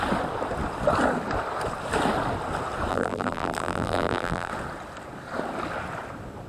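Kayak paddle strokes splashing on alternate sides, a stroke roughly every second, over water rushing along the hull and wind buffeting the microphone; the strokes ease off over the last couple of seconds.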